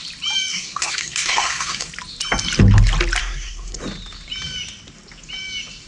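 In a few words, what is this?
fish splash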